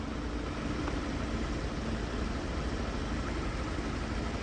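An engine running steadily: a low rumble with a faint, even hum.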